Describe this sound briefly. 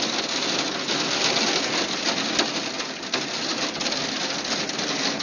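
A hail storm: hailstones hitting the house, window and ground in a dense, steady clatter, with many sharper individual hits standing out.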